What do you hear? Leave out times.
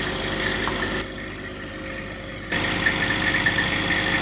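Crane truck's engine running steadily at idle while its hydraulic crane holds a concrete septic tank aloft.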